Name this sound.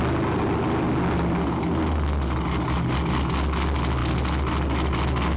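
car engine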